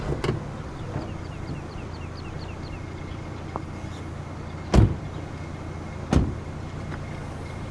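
Two car doors shut, about a second and a half apart, over a steady low hum. A quick run of faint high chirps comes before them.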